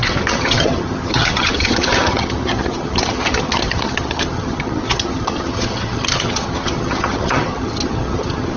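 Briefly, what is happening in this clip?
Gloved hands handling a watch presentation box and its contents: cloth-covered fingers rustling and brushing against the box lining, with small clicks and taps.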